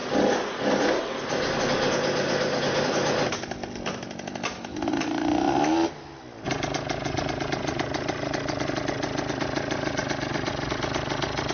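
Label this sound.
motorcycle engine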